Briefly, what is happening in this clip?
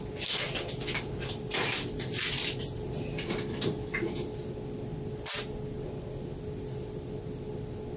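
Small plastic packet rustling and crinkling in bursts, with scattered light clicks and taps, as mini marshmallows are handled and dropped onto a glass of chocolate drink.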